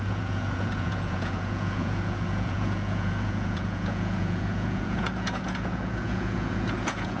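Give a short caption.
Backhoe loader's diesel engine running steadily as it drives across a dirt lot, a constant low drone with a few light clicks.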